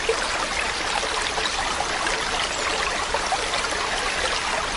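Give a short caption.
Bamboo water fountain trickling and splashing steadily into a pool, a continuous patter of fine droplets with no breaks.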